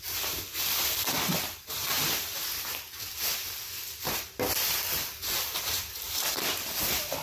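Plastic bubble wrap crinkling and rustling as it is pulled off a skateboard deck, in irregular bursts with several sharp crackles.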